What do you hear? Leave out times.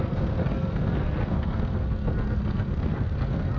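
A 2018 Yamaha Grizzly 700 ATV's single-cylinder engine runs steadily while it rides a dirt trail, under a heavy, even rumble of wind and trail noise on the action camera's microphone.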